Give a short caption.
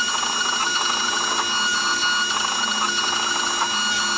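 CNC milling machine cutting an aluminium part with an end mill.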